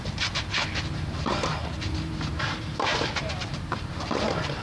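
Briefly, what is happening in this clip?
Tennis ball struck by rackets in a rally.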